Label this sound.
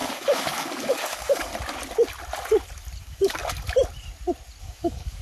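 water splashing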